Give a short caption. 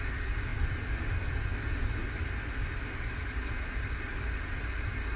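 Steady low rumble and hum inside the passenger saloon of a 1963 Düwag GT6 tram standing still, with street traffic outside.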